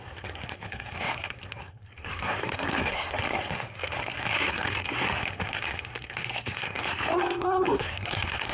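Shipping package being opened by hand: faint rustling, then louder crinkling and tearing of the packaging from about two and a half seconds in.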